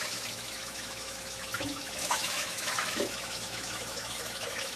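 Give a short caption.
Bilge water splashing and pouring as it is scooped into plastic cups and emptied into a stainless galley sink, in a few louder splashes over a steady wash of water. A faint steady hum runs underneath. The water is seawater leaking in through the stern tube while the shaft seal is replaced with the boat still afloat.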